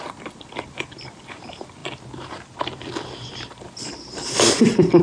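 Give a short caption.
A person chewing food close to the microphone, with faint, irregular crunching clicks.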